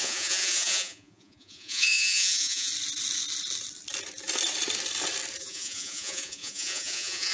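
Dry white popcorn kernels poured from a scoop into the oiled pan of a West Bend Stir Crazy popper: a hissing rattle of kernels falling into the pan, a pause of about a second, then a second, longer pour that starts loud and trails off.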